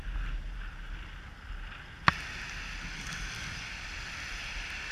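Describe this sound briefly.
Wind rushing over a helmet-mounted camera's microphone while cycling in city traffic, with the noise of surrounding vehicles.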